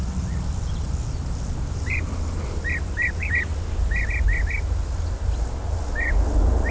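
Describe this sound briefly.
Distant twin-engine turboprop on the runway.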